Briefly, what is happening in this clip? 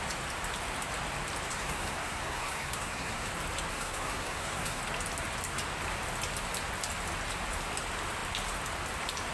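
Steady light rain, an even hiss with scattered sharp ticks of individual drops.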